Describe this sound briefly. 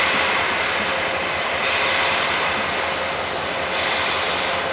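Union Pacific 844, a 4-8-4 steam locomotive, getting under way with its cylinder cocks open.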